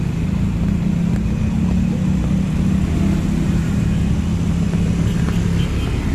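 Motor scooter engines running steadily in slow traffic through floodwater, over a constant hiss of heavy rain and water. A low engine hum is strongest until about five and a half seconds in.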